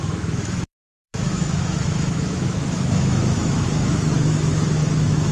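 Steady low rumbling noise, with the sound cutting out completely for about half a second about a second in.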